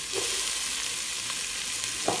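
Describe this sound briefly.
Sliced onions frying in melted butter in a nonstick pan, a steady sizzling hiss, with three short knocks from stirring against the pan.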